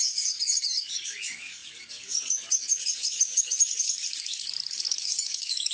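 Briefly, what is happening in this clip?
Many caged lovebirds chirping and chattering at once.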